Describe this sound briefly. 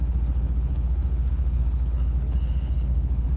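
Copper Canyon passenger train running, heard from on board: a steady low rumble.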